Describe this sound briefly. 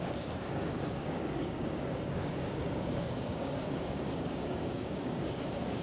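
A long freight train's wagons rolling past close by, a steady loud noise of wheels running on the rails.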